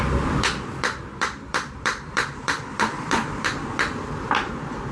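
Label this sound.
hammer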